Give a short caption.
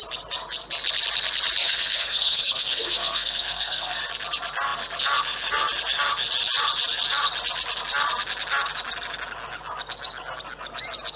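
Wild birds calling.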